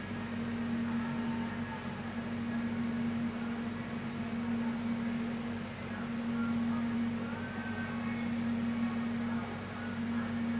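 Soekarno-Hatta airport electric train carriage running at speed, heard from inside: a steady low hum over an even rushing noise.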